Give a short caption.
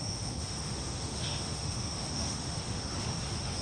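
Steady outdoor insect chorus, an unbroken high-pitched drone, with a few short rising chirps scattered over it and a low rumble of background noise.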